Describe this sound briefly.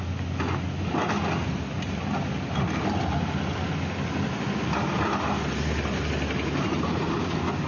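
LiuGong crawler excavator at work: its diesel engine runs steadily with a low hum, while the bucket scrapes and drags soil, with scattered scrapes and knocks from earth and debris.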